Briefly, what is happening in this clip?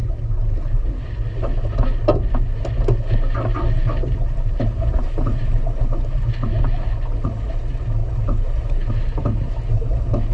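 Wind buffeting the microphone over water rushing along the hull of a sailboat under sail, with scattered clicks and knocks from the deck gear.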